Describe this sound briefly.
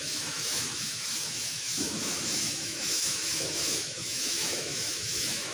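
Chalkboard duster wiping a blackboard clean of chalk writing: repeated back-and-forth rubbing strokes with a steady hiss.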